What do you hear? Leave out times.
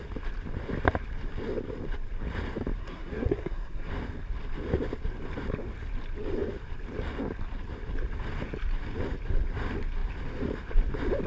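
Wind buffeting an action-camera microphone over water splashing and gurgling against a paddled kayak's hull in choppy water.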